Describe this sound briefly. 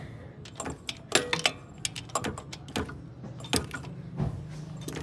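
Irregular sharp metallic clinks and taps as tools and parts are handled in a car's engine bay while a water pump is being fitted, over a steady low hum.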